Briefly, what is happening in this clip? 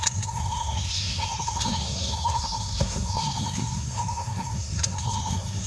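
Outdoor ambience: a steady high insect drone with scattered short bird chirps over a low rumble.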